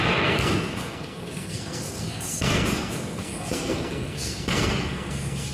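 Barbell loaded with bumper plates dropped from overhead onto the gym floor three times, about two seconds apart, the first thud the loudest, each fading out briefly after the hit.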